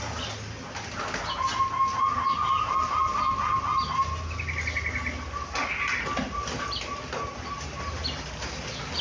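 Zebra dove (perkutut) of the pale Udan Mas colour cooing: a long rolling, trilled coo that starts about a second in and thins out and fades near the end. Faint chirps sound here and there.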